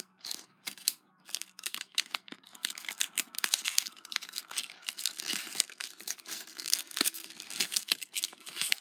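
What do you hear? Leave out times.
Fidget spinner packaging being handled and opened by hand.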